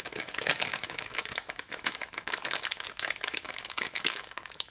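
Crinkling and crackling of a cleaning wipe and its wrapper being handled: a dense run of small crackles that eases off near the end.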